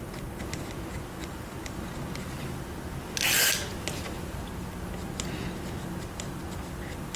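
A short hiss of DeoxIT contact cleaner sprayed from an aerosol can, about three seconds in, into the faders and pots of a Mackie mixer board to clean out their crackling. Around it come faint scattered clicks and rubbing from handling the board and tissue.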